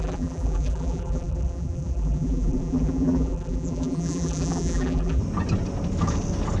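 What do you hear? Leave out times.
Low engine and road rumble heard from inside a moving vehicle.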